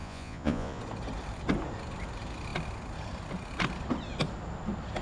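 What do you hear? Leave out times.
Riding a bike over a rough off-road track: a steady rumble of tyres and wind with scattered sharp knocks and rattles from the bumps.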